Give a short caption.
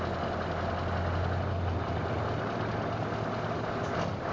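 Scania 144 L 530's 14-litre V8 diesel running steadily, swelling at times.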